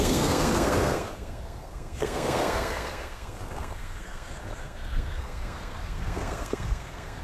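Surf washing up the beach, loud for about the first second, then dropping suddenly to small waves lapping at the shoreline, with wind rumbling on the microphone.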